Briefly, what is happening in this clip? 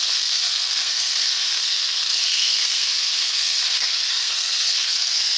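Meat frying in hot oil in a nonstick frying pan: a steady sizzle.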